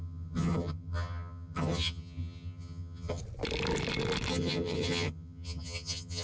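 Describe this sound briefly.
Knocks, scrapes and clatters as ingredients go into a blender jar.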